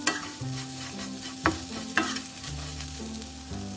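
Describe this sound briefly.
Dried anchovies stir-frying in oil in a nonstick frying pan: a steady sizzle, with the spatula scraping and clicking against the pan as the fish are tossed.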